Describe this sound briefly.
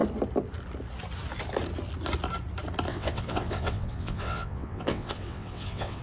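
Small metal keys on a ring jangling and clicking against the brass locks of a wooden toy dollhouse, with its little wooden doors knocking open and shut. The result is a scatter of sharp clicks at irregular intervals.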